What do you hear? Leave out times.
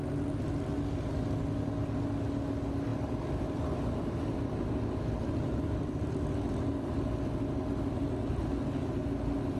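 A Shelby Cobra's V8 idling with an uneven, pulsing lope.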